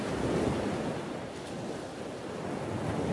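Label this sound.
water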